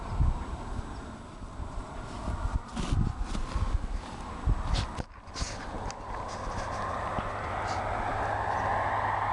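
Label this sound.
engine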